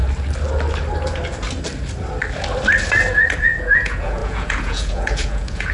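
A short run of high whistled notes, stepping up and down in pitch, about two and a half seconds in and lasting about a second, over scattered faint clicks and knocks.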